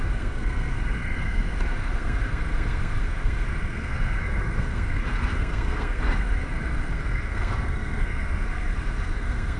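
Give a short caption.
Strong wind buffeting the camera's microphone: a steady, heavy low rumble with no let-up.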